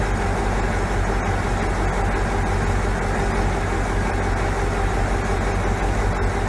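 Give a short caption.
Heavy truck engine running steadily at an unchanging pitch, a constant drone with no revving.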